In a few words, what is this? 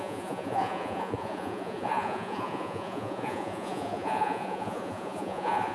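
dog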